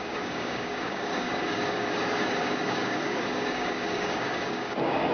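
Wheelset lathe turning a steam locomotive's coupled wheelset and re-profiling its tyre: a steady machine noise with faint high steady tones. About four and a half seconds in, the sound turns duller.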